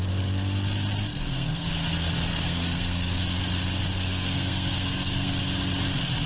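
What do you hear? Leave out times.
Motorcycle engine running steadily at road speed under a steady hiss of rushing air.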